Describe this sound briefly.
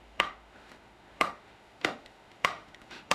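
Hatchet chopping at an ice-coated, frozen log.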